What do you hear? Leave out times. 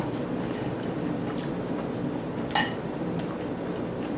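Knife cutting through a chocolate-covered strawberry on a plate: scattered soft clicks and taps as the blade cracks the chocolate shell and touches the plate.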